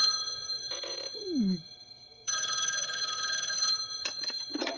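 Desk telephone ringing with a trilling bell, two rings of about a second and a half with a pause between. A short falling tone sounds between the rings, and a brief clunk comes near the end as the handset is lifted.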